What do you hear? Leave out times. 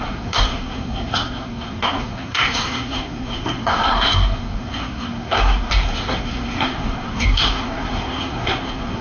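Hands handling and fitting water-cooling parts and zip ties onto a metal mining-rig frame: irregular clicks, clinks and rattles, with a faint steady low hum underneath.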